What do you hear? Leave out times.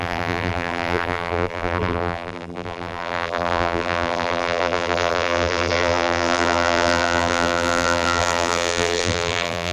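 Airbus A350's Rolls-Royce Trent XWB jet engines on final approach, passing low overhead.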